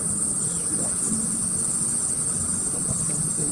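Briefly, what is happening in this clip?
A colony of thousands of bats roosting in the building, chattering as one steady, high-pitched din that never lets up.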